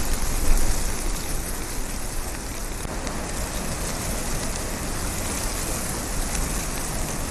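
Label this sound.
wind noise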